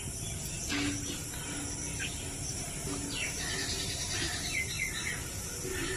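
Small birds chirping in the background, with one sharp click about half a second in and a faint steady hum underneath.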